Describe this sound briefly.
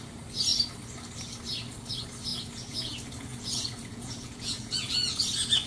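Small birds chirping and calling over and over.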